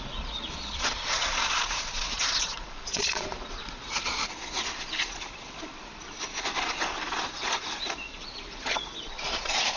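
A series of irregular sharp knocks and cracks, about eight to ten of them, the loudest about three seconds in.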